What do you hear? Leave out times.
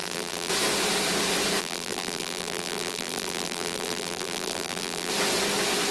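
Ford 302 V8 with Trick Flow heads, a Crane 2031 cam and long-tube headers into an X-pipe and Borla Stingers, running on its first startup after the build.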